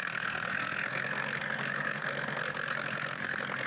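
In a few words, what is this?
tractor engine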